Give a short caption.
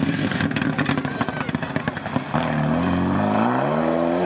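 A rally car's engine note rising steadily.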